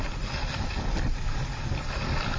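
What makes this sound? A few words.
paddle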